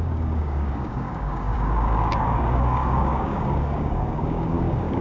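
Car driving, heard from inside the cabin: a steady engine and road rumble that grows louder about one and a half seconds in.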